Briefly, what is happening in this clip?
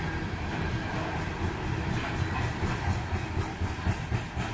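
Loaded-train passage of aluminum coal gondolas rolling by at track level: a steady low rumble of steel wheels on rail.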